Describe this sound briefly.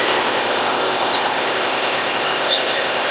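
Jet airliner engines running steadily at low power while the aircraft taxi, heard as an even, unbroken rush of noise with faint steady tones in it.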